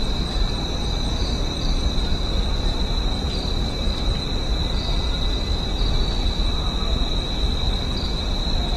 22:30 Film and Television Institute, Pune, India - back garden ambience
operating artist: Sukanta Majumdar
Pune District, Maharashtra, India, 25 February 2022